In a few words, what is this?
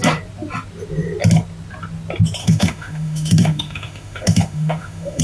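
computer mouse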